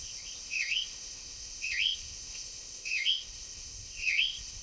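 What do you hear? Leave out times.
Green-backed becard calling.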